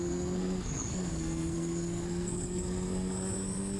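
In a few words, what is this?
motorcycle engine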